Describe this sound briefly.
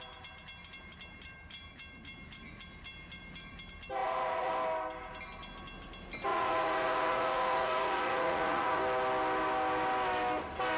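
Diesel freight locomotive air horns sounding a series of blasts as the trains approach and pass: two long blasts.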